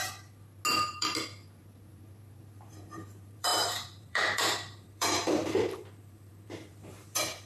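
Metal spoon and fork clinking and scraping against a ceramic plate while eating: irregular sharp clinks with a short ring after each, and a longer scrape about two thirds of the way through.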